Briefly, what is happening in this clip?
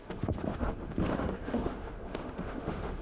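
Mountain bike clattering and knocking over a rocky mountain path on a descent.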